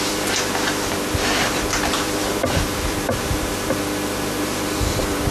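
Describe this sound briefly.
A steady low electrical hum, several fixed pitches together, from a running valve Tesla coil and its power supply.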